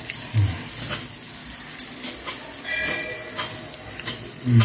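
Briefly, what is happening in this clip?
Serrated knife scraping and tapping on a plastic chopping board as the spines are scraped off wild okra pods.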